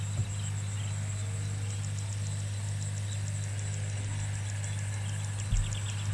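A steady low machine hum, like an engine idling, runs throughout. A faint, rapid, regular high ticking joins it about one and a half seconds in, and a couple of dull low bumps come near the start and near the end.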